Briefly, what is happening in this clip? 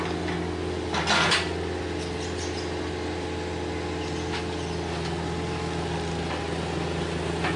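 Komatsu PC45MR mini excavator's diesel engine running steadily as it digs and loads.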